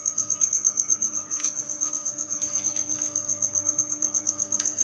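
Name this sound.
insect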